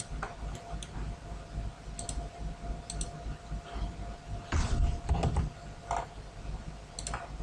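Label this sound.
mouse click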